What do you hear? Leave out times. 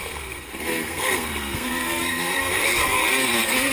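Dirt bike engine, close up, revving hard up and down, its pitch climbing under throttle and dropping back on each shift or corner, over and over.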